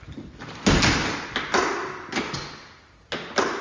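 A door shutting with a thud about a second in, then a few footsteps on a hard floor.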